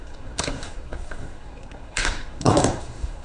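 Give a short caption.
Sealed cardboard trading-card box being slit open and handled on a table: a run of separate scrapes, rustles and knocks.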